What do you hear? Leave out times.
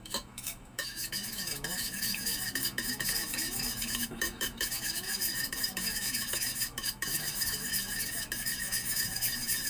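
A plastic spoon beats a runny egg mixture in a bowl.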